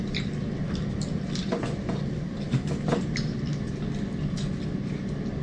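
Eating sounds: scattered small wet clicks and smacks of chewing and fingers picking at fried chicken and rice, over a steady low hum.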